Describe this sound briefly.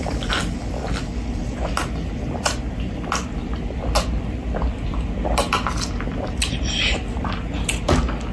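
Close-miked drinking of soda from a plastic cup: a string of swallows and small mouth clicks over a steady low hum.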